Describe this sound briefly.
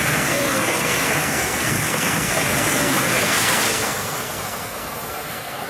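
Two coupled class 429 Stadler FLIRT electric multiple units passing at speed close by on the track.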